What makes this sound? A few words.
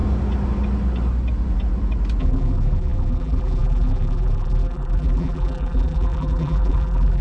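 truck engine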